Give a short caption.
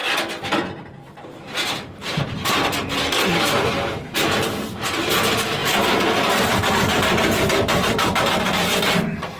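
Rigid sheet-metal dryer duct being handled and fitted.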